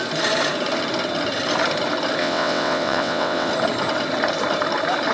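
A small motor running with a steady buzzing whine.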